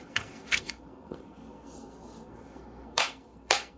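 Plastic stamp-set packaging being handled and pulled out: a few light clicks, then two louder, short, sharp rustles about half a second apart near the end.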